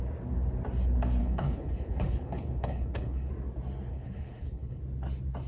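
Natural-bristle chip brush dragging white chalk paint across bare plywood boards: a run of short, faint scratchy strokes, with a pause in the middle and a few more strokes near the end.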